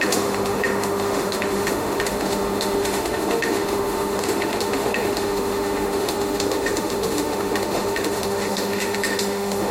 Via Cavallotti, Pavia, Italy - The Silent City I - rain, generator, steps
a very silent Sunday downtown. ligth rain from a gutter mixed with a closeby electric generator, hypnotic sound, few steps in the grey ambience.